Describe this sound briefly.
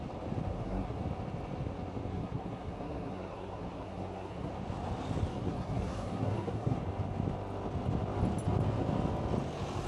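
Maxi-scooter riding at about 46 km/h in town: a steady engine drone under wind rushing across the microphone, with road noise.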